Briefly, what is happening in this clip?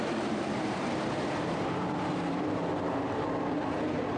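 Engines of a field of dirt-track race pickup trucks racing under green, several running together at once, their pitches shifting slightly as the trucks pass.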